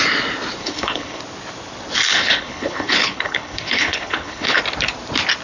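A person chewing strawberries, faint soft wet mouth clicks and smacks, with one louder smack about two seconds in.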